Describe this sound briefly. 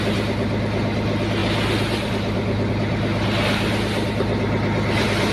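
A boat's engine running steadily, a loud low drone heard on board.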